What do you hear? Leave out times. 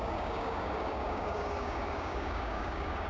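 Four CFM56 turbofan engines of an Airbus A340-300 running at takeoff power as the airliner accelerates past on its takeoff roll.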